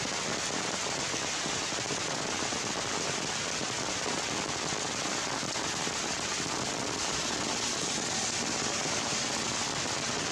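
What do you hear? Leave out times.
Heavy rain falling steadily on tree leaves, an even, unbroken hiss.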